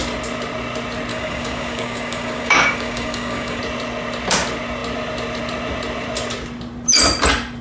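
White tilt-head stand mixer running steadily as it mixes cookie dough, with a few sharp clicks as mini chocolate chips go into the metal bowl. Near the end the motor stops and there are loud metal clanks as the mixer is handled.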